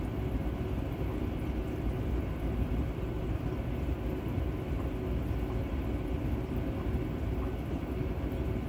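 Aquarium water circulation running: a steady rush of moving water with a faint hum.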